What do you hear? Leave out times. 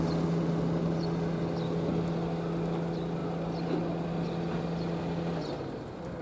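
A passing engine.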